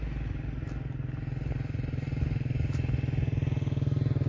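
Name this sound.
engine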